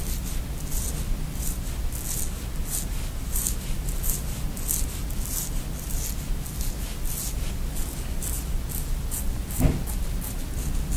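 Fingers rubbing and tugging through hair on the scalp, a soft scratchy rustle repeating about one and a half times a second.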